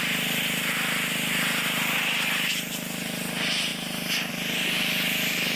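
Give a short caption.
Pressure washer running with a steady hum while its high-pressure jet hisses onto a seatbelt strap and the concrete beneath it, blasting black mould out of the webbing.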